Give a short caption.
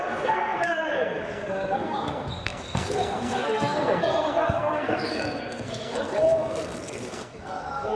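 Athletic shoes squeaking and thudding on a wooden sports-hall floor as players run and cut, with voices echoing in the large hall.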